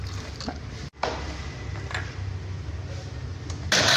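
A few light clicks and taps, then near the end an electric blender switches on suddenly and runs loud and steady, grinding chicken meat, egg and ice water into meatball paste.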